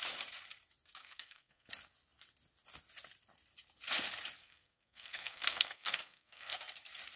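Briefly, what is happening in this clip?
Dry branches and twigs rustling and crackling in irregular bursts as armfuls of brushwood are gathered, dragged and dropped onto a pile, with short pauses between handfuls.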